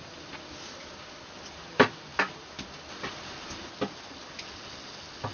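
Scattered sharp clicks and knocks at irregular intervals over a faint room hiss. The loudest comes about two seconds in, with a quick cluster of smaller ones near the end.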